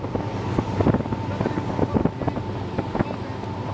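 A boat's engine running steadily, with wind on the microphone and several short, sharp knocks.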